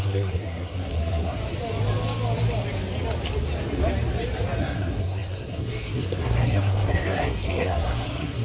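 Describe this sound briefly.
Vintage car engine running.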